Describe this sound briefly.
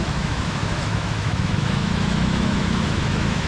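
Small waves of gentle surf washing up the sandy shore, a steady hiss over a low rumble.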